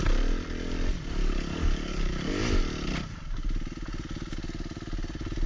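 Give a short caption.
Suzuki RM-Z250 single-cylinder four-stroke dirt bike engine, heard close up from on the bike.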